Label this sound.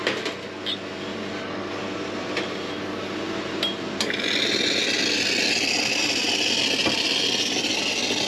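steam wand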